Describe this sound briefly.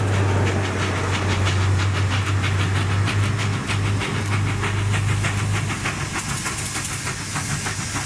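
Steam locomotive No. 643 passing close.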